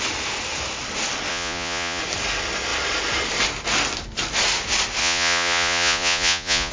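A large Styrofoam packing block rubbing and scraping against the sides of a cardboard box as it is lifted out, with its plastic wrapping rustling. Steady rubbing at first, then a run of sharp crackles from about halfway.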